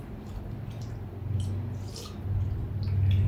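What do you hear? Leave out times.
Close chewing and wet mouth sounds of eating, with a few light clicks of a spoon against a plate.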